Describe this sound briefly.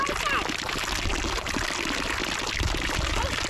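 Water from a push-button playground water tap falls in a thin stream and splashes onto a rock and the ground.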